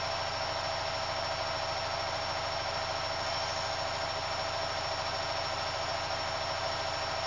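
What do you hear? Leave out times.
Hoover CA232 front-loading washing machine in its final spin, the drum turning at a steady speed with a steady high-pitched motor whine over the running noise.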